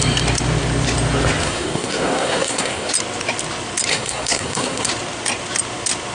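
Light, irregular metallic clicks, a few a second from about two and a half seconds in: the brass wheels of an old cast-brass cuckoo clock movement being moved by hand and knocking about in their worn pivot holes, which need rebushing. A low hum stops about one and a half seconds in.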